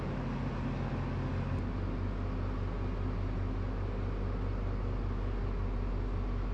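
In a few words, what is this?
wheel loader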